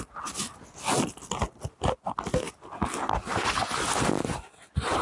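A tight life jacket being pulled on and fastened: irregular rustling and crackling of its nylon shell and foam, with a few sharp clicks from its straps and buckles.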